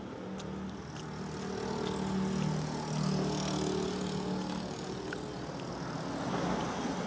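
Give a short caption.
Motor scooter engine running close by.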